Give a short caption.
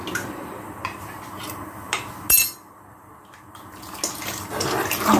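Liquid poured from a ceramic bowl into a cooking pot, with a metal spoon tapping and scraping against the bowl.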